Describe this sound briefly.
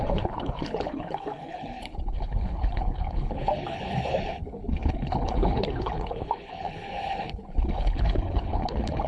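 Scuba diver breathing through a full-face mask's demand regulator.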